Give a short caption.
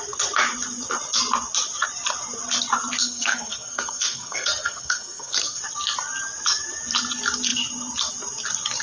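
Close-miked chewing of crunchy food.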